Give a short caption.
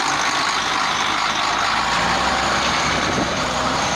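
Case 3594 tractor's 8.3-litre six-cylinder turbo diesel engine running steadily.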